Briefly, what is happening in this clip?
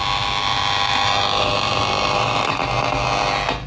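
Sony 7R-79 transistor radio playing through its speaker.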